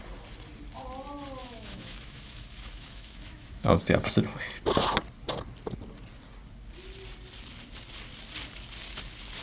Soundscapes > Nature
Leaves Rustling
Foley sound made by rubbing crumpled paper balls against one another
Leaf-rustle, bush-rustling, leaves